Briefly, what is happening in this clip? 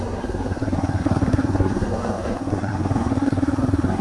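Suzuki DR650's single-cylinder four-stroke engine running steadily as the motorcycle is ridden.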